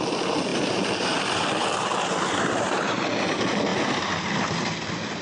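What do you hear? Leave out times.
A sled sliding over snow past the camera.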